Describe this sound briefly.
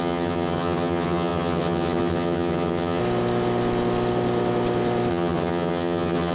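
Steady electrical hum made of several unchanging tones, over a faint even hiss.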